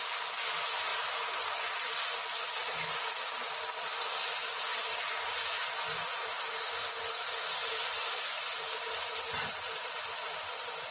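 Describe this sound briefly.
Ginger-garlic paste sizzling in hot oil with fried onions: a steady, even sizzling hiss.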